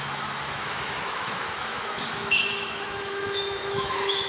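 Basketball game play on a concrete court: a basketball bouncing, with short high squeaks of shoes on the floor. A steady tone starts about halfway through.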